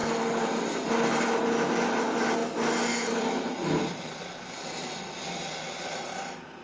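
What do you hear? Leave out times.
Wood lathe spinning a wooden spindle while a hand turning chisel cuts into it: a loud, continuous scraping and shaving sound that stops briefly several times.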